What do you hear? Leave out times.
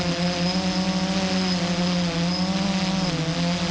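Blade 350 QX2 quadcopter's four brushless motors and propellers buzzing steadily as it hovers, heard close up from the camera on board. Its pitch wavers slightly as the motors trim their speed.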